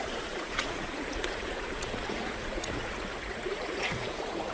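Shallow creek water running steadily over rocks and around the feet, with a few faint ticks.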